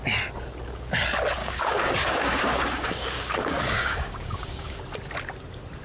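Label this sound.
water splashing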